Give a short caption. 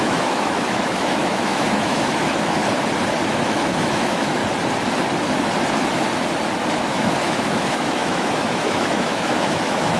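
Loud, steady rush of a whitewater river rapid: churning river water.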